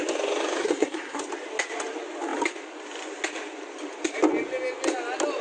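Metal blade jabbing and chopping through crushed ice in a large steel pot: an irregular run of crunching knocks, about two to four a second.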